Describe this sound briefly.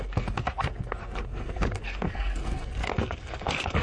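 Handling noise from a handheld camera: irregular clicks, knocks and fabric rustle as it is moved against clothing, over a low steady rumble.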